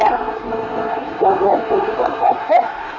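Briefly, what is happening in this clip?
Stray dog barking.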